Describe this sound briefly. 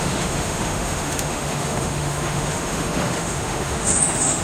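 Small songbirds chirping now and then in short, very high calls while feeding at a hanging seed feeder, over a steady low hum and hiss.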